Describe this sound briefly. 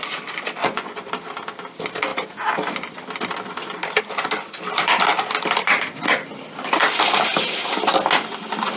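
Stiff plastic cowl panel of an Opel Vectra A, below the windscreen, being worked loose and pulled off by hand: a run of small clicks, knocks and crackles.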